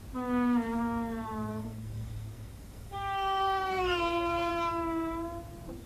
Mladinska, Maribor, Slovenia - late night creaky lullaby for cricket/14/part 1
cricket outside, exercising creaking with wooden doors inside